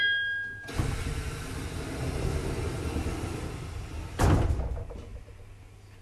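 A two-note falling door chime, then the passenger doors of a JR East E721-series electric train sliding with a rush of air for about three seconds and ending in a heavy thud, with the train standing at a station.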